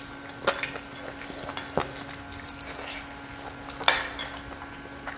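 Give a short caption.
Close-miked eating by hand: rice and curry gravy squished between the fingers on a plate, chewing, and scattered sharp clicks and clinks against the plate.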